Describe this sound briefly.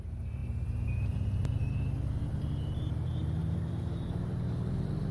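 Small FPV quadcopter's brushless motors and three-inch props whirring steadily in flight, with a heavy low hum and a high thin whine.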